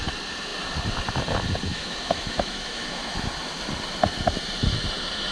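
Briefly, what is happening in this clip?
Waterfall water rushing with a steady hiss.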